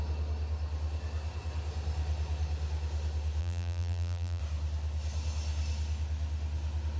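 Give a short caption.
Freight trains rolling past at close range.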